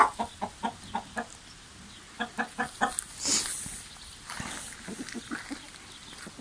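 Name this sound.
chicken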